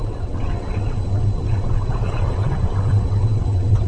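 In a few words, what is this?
outboard motor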